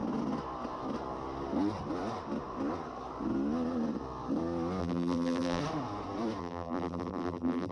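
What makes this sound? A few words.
dirt bike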